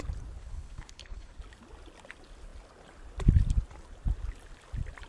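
Low rumbling buffets of wind on a body-worn camera microphone, the strongest about three seconds in, over faint water lapping against a rocky shore.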